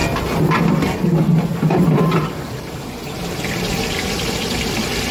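Long-handled ladle stirring vegetables in a big aluminium pot of boiling water: sloshing water and a few knocks of the ladle on the pot, over a low hum, then a steadier, quieter hiss in the second half.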